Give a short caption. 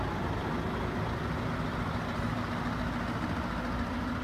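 Scania R580's 16-litre V8 diesel idling steadily.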